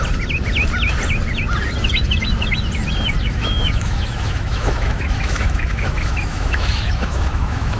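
A bird calling in a quick run of short chirps over about three seconds, ending on a couple of longer even notes, with fainter chirps later. A steady low rumble runs underneath.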